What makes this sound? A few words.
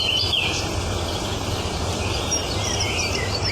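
bird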